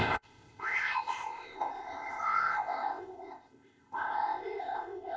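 A domestic cat yowling: two long, wavering, drawn-out meows with a short pause between them. A brief falling swoosh comes at the very start.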